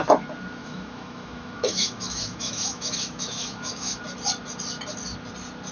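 Water squirted from a plastic wash bottle onto a piece of steel conduit to rinse it. It comes as repeated short hissing bursts, starting about two seconds in.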